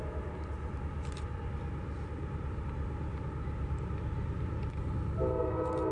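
Approaching CSX freight train led by diesel locomotives: a steady low rumble, then the locomotive's air horn sounds a sustained multi-note chord starting near the end.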